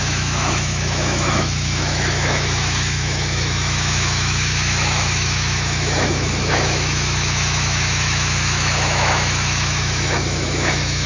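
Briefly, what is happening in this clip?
Pressure washer running with a steady low drone while its high-pressure water jet hisses against flagstone, stripping off the grime.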